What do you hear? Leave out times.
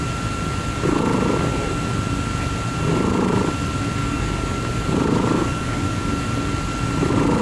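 Domestic cat purring softly and continuously.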